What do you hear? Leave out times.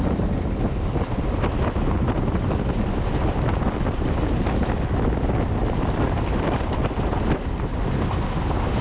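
Wind buffeting the microphone over the steady rumble of a vehicle driving on a gravel road.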